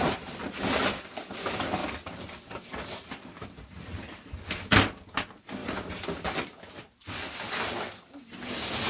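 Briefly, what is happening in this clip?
Woven plastic sacks being handled, shaken out and spread on the floor, rustling and crinkling in irregular bursts with a few sharp crackles.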